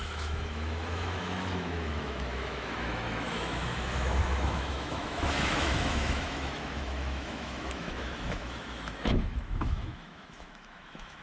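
A car door is slammed shut about nine seconds in, a single sharp bang that is the loudest sound here. Before it come a low steady rumble and rustling as someone moves about and climbs out of the car, and the rumble drops away once the door is shut.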